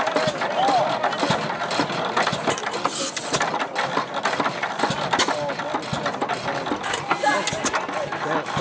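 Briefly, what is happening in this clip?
Economy 4 HP hit-and-miss gas engine running, with a steady clatter of clicks and knocks from its moving parts.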